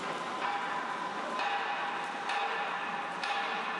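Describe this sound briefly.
Rock-and-roll rotational moulding machine, its drum rocking over a row of open gas flames, with a steady rushing noise.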